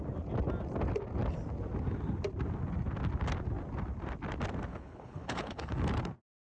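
Strong wind buffeting the microphone at a windy shoreline, with a series of short, sharp knocks and clicks through it. The sound cuts off suddenly about six seconds in.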